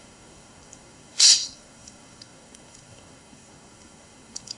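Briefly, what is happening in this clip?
Parts of an old Klein electrician's pocket knife, steel blades, springs and brass liners, clicking and clinking as they are worked apart by hand.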